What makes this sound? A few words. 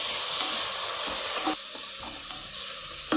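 frying food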